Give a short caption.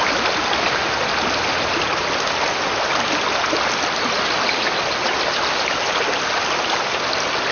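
A shallow river flowing over rocks, with a steady rushing of water.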